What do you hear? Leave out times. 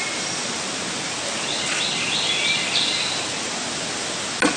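A handful of short, sharp knocks and clicks.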